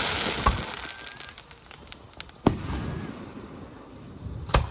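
Aerial firework shells bursting: a fading crackle of sparks at the start, then three sharp booms about two seconds apart, the middle one the loudest, with scattered small cracks between them.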